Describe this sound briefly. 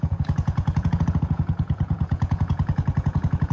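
Royal Enfield Bullet 350's single-cylinder engine running at low revs, a quick, even thumping that holds steady while the motorcycle rides a rough dirt track.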